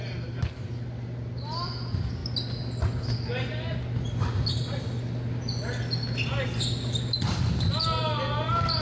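Indoor volleyball being played: several sharp slaps of hands on the ball and other impacts echoing in a gym, with players calling out, one voice rising near the end, over a steady low hum.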